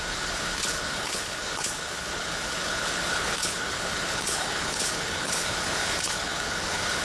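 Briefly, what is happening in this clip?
Sharp hammer blows on a roof, in short irregular runs of two or three strikes with pauses, over a steady background rumble and a faint high tone.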